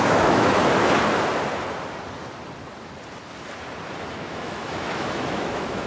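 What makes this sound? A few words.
ocean surf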